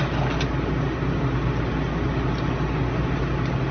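Steady low machine hum, as of a motor or appliance running, with a few faint paper crinkles near the start as a fry carton is handled.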